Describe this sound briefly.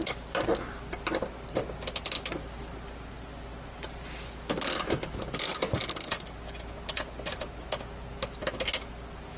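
Socket ratchet wrench clicking in several short bursts of rapid clicks as it turns the seat-track bolts holding a car seat to the floor.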